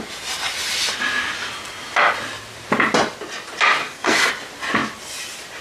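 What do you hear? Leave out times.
Wooden chair parts being handled, with a string of irregular sharp knocks and clinks as pieces are set down and knocked together.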